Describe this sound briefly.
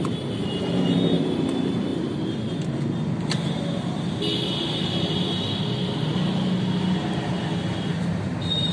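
Steady road traffic noise.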